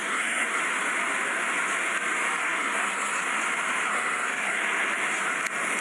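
Steady, loud rushing hiss of airliner cabin noise, with a faint click about five seconds in.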